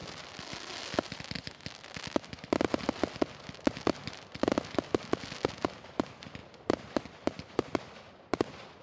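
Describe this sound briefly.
Xplode XP4650 'Big Desaster' F3 compound firework battery (19, 25 and 30 mm tubes) firing.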